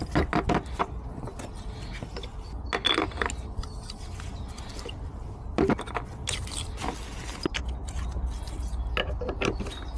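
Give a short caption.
Steel rocker arms clinking and scraping on their rocker shaft as the worn inlet rocker arms of a DAF MX-11 engine are slid off and new ones fitted. There are many sharp metallic clinks at irregular intervals over a faint low hum.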